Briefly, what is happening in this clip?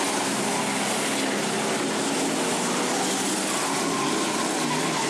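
Several race cars' engines running hard together as the pack laps the track, a steady, loud, overlapping engine noise.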